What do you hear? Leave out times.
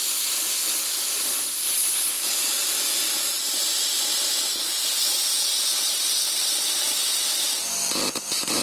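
Budget plasma cutter cutting through steel plate.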